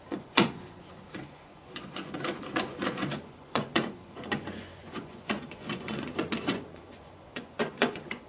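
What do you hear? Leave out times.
Irregular metallic clicks, knocks and short scrapes as the sheet-metal cover and screws of a Sun Fire V480 server chassis are worked loose by hand and with a tool.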